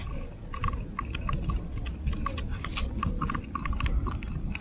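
Footsteps on a stony woodland path: a quick, irregular run of small crunches and crackles, over a steady low rumble.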